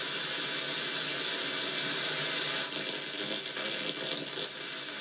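Steady static hiss from an RTL-SDR dongle receiving in AM mode while it is tuned across the 27 MHz CB band, dipping briefly a few times.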